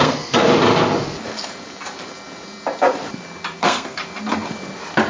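A pepper grinder and plates of ingredients being set down on a stainless steel counter: a handful of separate knocks and clunks, with a longer clatter in the first second and the loudest knock about four seconds in.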